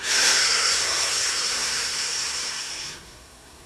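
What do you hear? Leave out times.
A person blowing hard, the wolf's huffing and puffing at the house. There are two long whooshing blows.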